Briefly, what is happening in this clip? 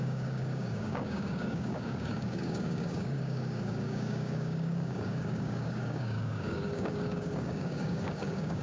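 BMW G310R's single-cylinder engine running under way, its pitch climbing and dropping in steps several times as the rider works the throttle and shifts gears.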